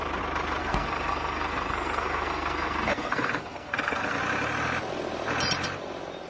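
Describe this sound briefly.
Tractor engine starting and running steadily.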